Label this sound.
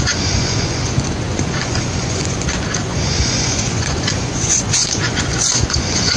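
plastic handling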